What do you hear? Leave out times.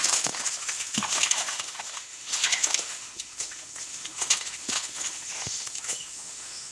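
Splashing and sloshing in shallow muddy pond water as carp are caught by hand, coming in short irregular bursts.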